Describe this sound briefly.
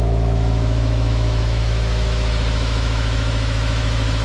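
Subaru WRX's FA20 turbocharged flat-four engine running at low revs as the car rolls slowly into place and settles to an idle.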